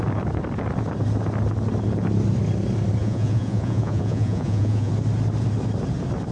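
Ford Ranger pickup cruising on the road, heard from inside the cab: a steady rushing road and wind noise with a low engine drone that drops away about five and a half seconds in.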